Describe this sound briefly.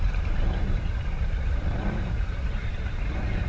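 Motorboat engine running, its pitch swelling and falling several times, over a low wind rumble on the microphone.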